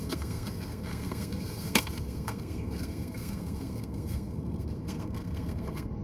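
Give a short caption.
Steady low rumble inside a parked car, with scattered clicks and crinkles of takeout packaging being handled.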